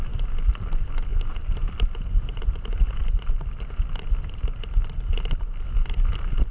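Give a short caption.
Wind buffeting the microphone during a mountain-bike ride: a loud, constant low rumble with frequent small rattles and knocks from riding over rough ground.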